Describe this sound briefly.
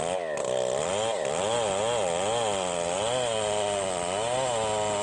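STIHL two-stroke chainsaw running at high revs while ripping lengthwise through a coconut palm log.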